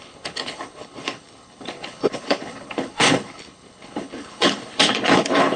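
Plastic toolbox latches unsnapping and the lid being lifted and handled: a string of light clicks and plastic knocks, with one sharp snap about three seconds in and a burst of louder plastic clatter shortly after.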